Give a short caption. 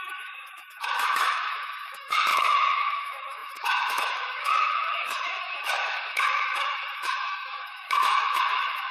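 Pickleball rally.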